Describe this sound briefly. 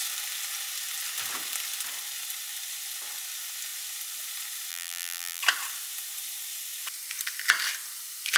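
Diced potatoes frying in oil in a nonstick frying pan, stirred with a wooden spoon.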